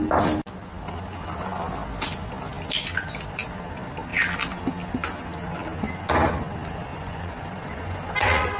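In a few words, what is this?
knife chopping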